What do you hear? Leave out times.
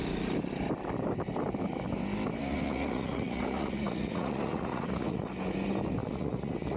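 Honda CRF300L single-cylinder four-stroke engine running under way. Its pitch rises and falls several times with throttle changes, with wind rushing over the microphone.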